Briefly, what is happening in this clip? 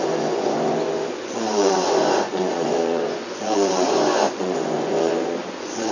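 German shorthaired pointer puppy snoring in deep sleep: a rhythmic, wavering, pitched snore on each breath.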